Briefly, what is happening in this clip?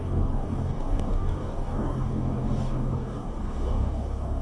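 Four-wheel-drive vehicle's engine and tyre rumble heard from inside the cab while driving slowly along a rough dirt track.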